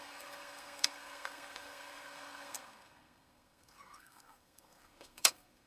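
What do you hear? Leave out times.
Scissors cutting fiberglass cloth: scattered snips.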